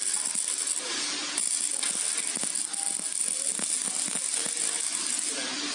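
Metal struts and brackets of a rendering machine's frame clinking and knocking irregularly as they are handled and fitted together, over a steady high hiss.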